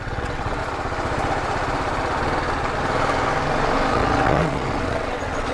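Sport motorcycle engine running as the bike rides off slowly at low speed, its pitch rising briefly about four and a half seconds in as the throttle is opened.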